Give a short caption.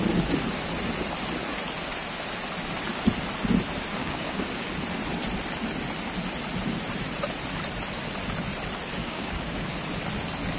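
Steady rain falling on leaves and wet ground.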